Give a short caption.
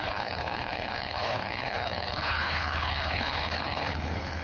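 Chainsaw engine running and revving up and down repeatedly, over a steady low engine hum from the vehicles on the road.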